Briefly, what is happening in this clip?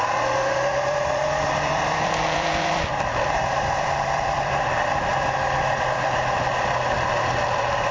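Kawasaki Zephyr's air-cooled inline-four engine running at road speed, heard from on the bike under heavy wind rush.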